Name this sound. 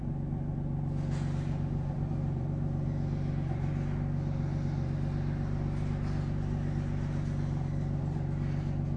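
car engine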